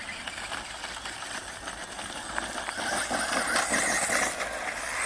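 The brushless electric motor of an ECX Torment RC truck running, with its tyres crunching over gravel. The sound gets louder from about halfway in, and near the end the motor whine rises in pitch as the truck speeds up.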